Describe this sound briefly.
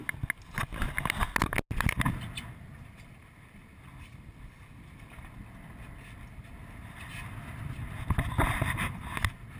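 Choppy sea splashing around a small offshore fishing boat.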